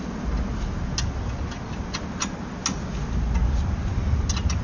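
Scattered light clicks and ticks from gloved hands working wiring and fittings around the alternator in a truck's engine bay, about half a dozen at irregular spacing, over a steady low rumble that grows louder in the second half.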